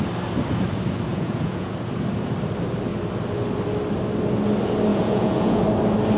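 Surf washing around the shore rocks, then the engine of a small fishing boat running fast, its steady drone coming in about halfway and growing louder toward the end.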